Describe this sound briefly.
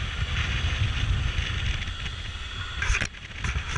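Wind rushing over a helmet-mounted action camera as a rider speeds down a zipline, with the trolley's pulleys running on the steel cable.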